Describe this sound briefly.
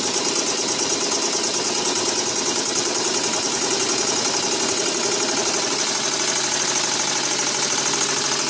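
Small homemade steam engine running fast on boiler steam: a steady hiss of steam with a rapid, even chatter.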